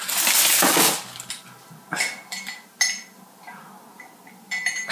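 Hard plastic novelty straw knocking and scraping against a ceramic mug as it is put in and handled: a clatter in the first second, then a few separate short knocks.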